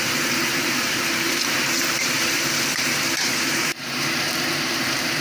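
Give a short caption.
Metal spoon stirring a pan of simmering broth, with sharp clicks and scrapes of the spoon against the pan over a steady bubbling hiss and low hum.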